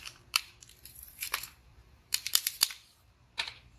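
Sharp clicks and light rattles of a spark plug and its socket being handled, about half a dozen separate clicks and a quick run of five or so about two and a half seconds in.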